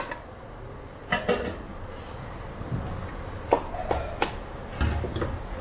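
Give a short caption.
Metal utensils and bowls clinking at a noodle stall: a ladle, a noodle basket and bowls knocking against steel pots. The sharp clinks come a few at a time, some ringing briefly, over a low steady rumble.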